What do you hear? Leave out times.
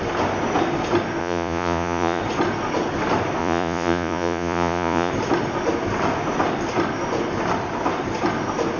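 Snow-Holly Works (Worthington) 600-horsepower horizontal reciprocating natural gas engine running, a steady dense mechanical clatter with a fast ticking rhythm.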